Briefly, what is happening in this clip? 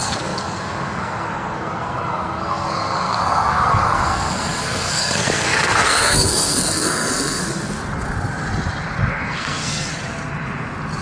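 HPI E-Firestorm RC truck's 5700kv brushless motor and spur gears whining on full-throttle runs.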